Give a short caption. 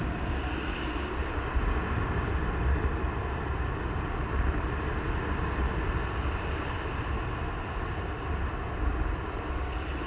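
Airflow rushing over the camera microphone in paraglider flight.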